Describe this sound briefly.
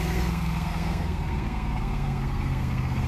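Engine of a homemade off-road vehicle running under load on a dirt trail, heard from inside the cab. Its pitch steps up and down as the throttle and engine speed change, with two brief drops. The exhaust is one the owner says needs fixing.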